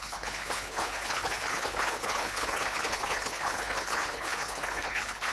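Applause: dense clapping that swells in at the start, holds, and fades out near the end.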